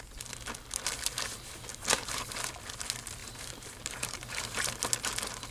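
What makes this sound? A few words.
plastic bag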